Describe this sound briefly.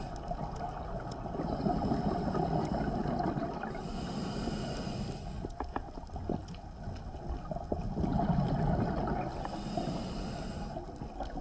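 A scuba diver breathing through a regulator, heard underwater.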